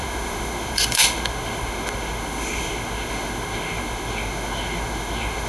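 Aluminium beer can being opened by its pull tab about a second in: a click, then a louder sharp crack a quarter-second later. Birds chirp faintly afterwards.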